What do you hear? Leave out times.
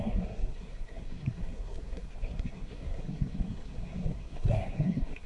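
Muffled underwater sound picked up by a submerged camera.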